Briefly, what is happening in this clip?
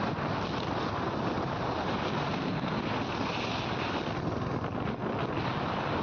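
Wind buffeting the microphone of a moving motorcycle at road speed: a loud, steady rush.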